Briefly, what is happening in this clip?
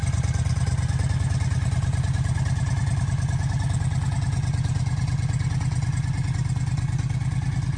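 Yamaha XVS 950 Midnight Star's air-cooled V-twin being started.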